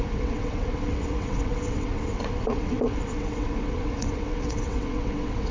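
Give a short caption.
Small carving knife paring fine cuts in basswood: faint, short scraping slices.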